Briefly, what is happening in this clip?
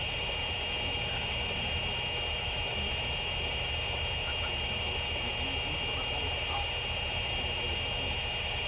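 Steady background drone: a constant high-pitched whine over a low rumble, with no distinct knocks or ball catches.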